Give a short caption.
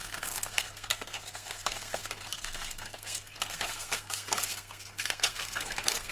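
Cardboard and plastic packaging rustling and clicking in quick, irregular handling noises as a fashion doll is worked free of its box insert.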